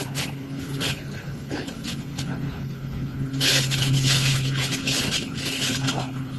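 Two people wrestling on a trampoline: short scuffs and thumps of feet and bodies on the mat, with a louder scuffle about three and a half seconds in, over a steady low hum.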